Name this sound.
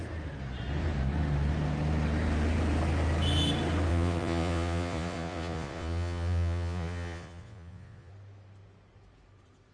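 vehicle engine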